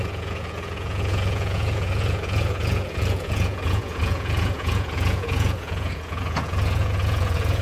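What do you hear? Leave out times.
JCB 3DX backhoe loader engine running with a steady hydraulic whine while it loads soil into a tractor trolley, with a few knocks.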